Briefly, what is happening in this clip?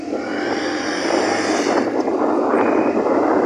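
Motorcycle running along a dirt road, its engine drone mixed with road and wind noise.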